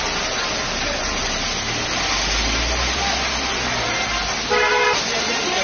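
Steady hiss of heavy rain on a waterlogged street. A motor vehicle drives past with a low engine rumble, and a vehicle horn gives one short toot about four and a half seconds in, the loudest moment.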